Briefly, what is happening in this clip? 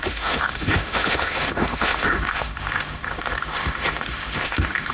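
A litter of puppies eating together from a stainless steel puppy-feeding bowl.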